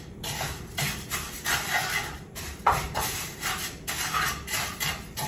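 Wooden spatula stirring raw rice in a frying pan as it toasts golden: repeated scraping strokes of wood and grains against the pan.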